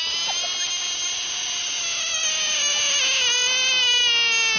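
Grey squirrel giving one long, unbroken call whose pitch slowly falls.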